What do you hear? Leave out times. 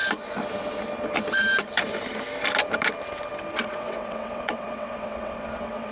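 Wooden trim boards being handled and set against a pine planter box: scattered light knocks and clicks of wood on wood, over a faint steady hum.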